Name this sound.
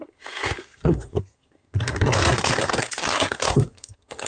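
chip bag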